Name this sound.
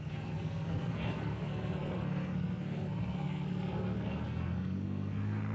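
light aircraft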